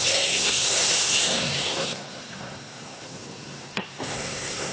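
Food sizzling in a hot frying pan: a steady hiss, loud for about two seconds, then suddenly quieter, with a single sharp click about four seconds in.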